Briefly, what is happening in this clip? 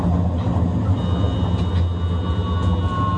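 Hiroshima Electric Railway 1000 series low-floor tram running, with the steady rumble of wheels on the rails and the high tones of its Toyo Denki IGBT-VVVF traction inverter.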